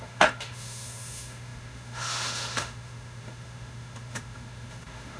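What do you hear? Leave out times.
Hands handling a MacBook in a hard shell case on an aluminium laptop stand.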